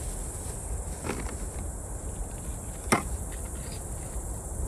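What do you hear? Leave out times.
Steady high chirring of insects in the grass, with scattered sharp clicks and knocks of utensils, a grater and a jar being handled on a camp table.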